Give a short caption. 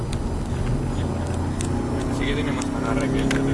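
Volkswagen Golf VII GTI's 2.0-litre turbocharged four-cylinder heard from inside the cabin under hard acceleration on track. Its note climbs steadily and drops back at each shift of the DSG gearbox, over steady road and wind noise.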